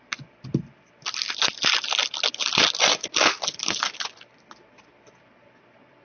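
Hockey trading cards sliding and rubbing against each other as a stack is flipped through by hand. It is a quick run of dry scraping and crackling that starts about a second in and lasts about three seconds, after a few light ticks.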